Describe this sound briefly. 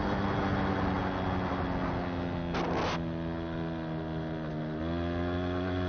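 A VeloSolex moped's small two-stroke engine running steadily.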